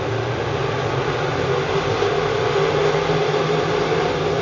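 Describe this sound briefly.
A field of dirt-track crate late model race cars with crate V8 engines, running at racing speed around the oval. The pack's engine noise is steady and loud, swelling and easing several times as the cars come round and pass.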